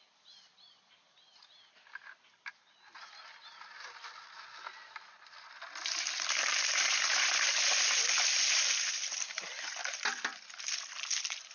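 A bucket of ice water poured over a seated person, a loud splashing rush lasting about three seconds that starts about six seconds in and fades out, followed by a few sharp knocks near the end.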